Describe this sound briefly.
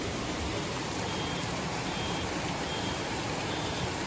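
Heavy rain pouring down together with muddy floodwater rushing along a street: a dense, steady wash of noise with no let-up.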